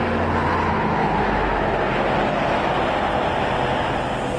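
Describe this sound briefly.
Engines of peat works machinery running steadily, first a narrow-gauge peat railway locomotive coming along the track.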